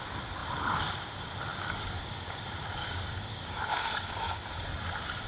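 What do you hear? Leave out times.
Water sloshing around legs wading through shallow seawater, over a low rumble of wind on the microphone, with a couple of brief swishes of water.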